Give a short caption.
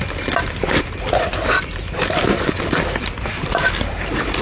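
A steel cleaver chopping raw chicken breast on a wooden chopping block: a series of irregular sharp knocks.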